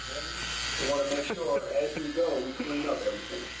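Oster Fast Feed hair clipper running with a steady buzz, with voices talking and laughing over it for most of the stretch.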